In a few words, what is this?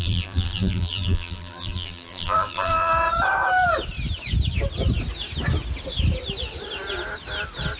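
rooster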